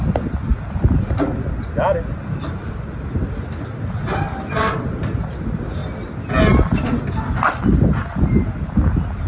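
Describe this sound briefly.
Slowpitch softball bat striking pitched softballs.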